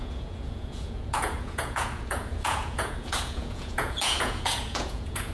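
Table tennis rally: the ball clicks back and forth off paddles and table, about three hits a second. The rally starts about a second in and stops about a second before the end, with the sharpest hit about three and a half seconds in.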